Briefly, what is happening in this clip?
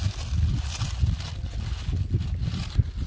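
Wind buffeting the microphone with a heavy, gusting rumble, over crackling and rustling from a plastic bag and aluminium foil being handled.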